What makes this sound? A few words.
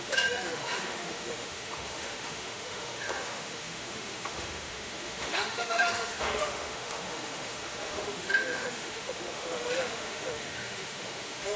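kettlebell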